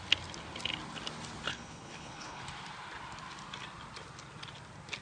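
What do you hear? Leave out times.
A small child's bicycle rolling along a concrete sidewalk, a low steady rumble with scattered clicks and knocks.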